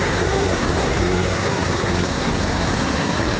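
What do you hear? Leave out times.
Airflow rushing over a slope-soaring model glider, picked up by its onboard key-fob camera, with low steady hums that step in pitch now and then.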